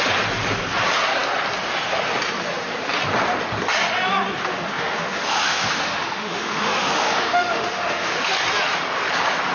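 Ice hockey rink sound during a scrimmage: skates scraping and carving the ice, with players' voices calling out and a few knocks of sticks or puck.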